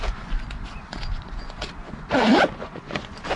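Zipper on a small fabric fire-kit pouch being pulled closed in a run of short scratchy ticks, with the fabric rustling as it is handled.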